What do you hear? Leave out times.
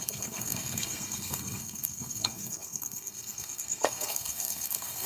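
Fuchka puris frying in hot oil in an iron wok over an open straw-and-wood fire.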